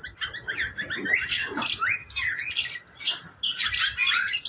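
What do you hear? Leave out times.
A chorus of many caged birds of mixed kinds in an aviary, chirping and calling over one another without a break, mostly high-pitched.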